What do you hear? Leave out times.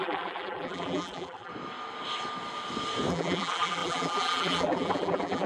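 Airliner engine rush with wind buffeting the microphone.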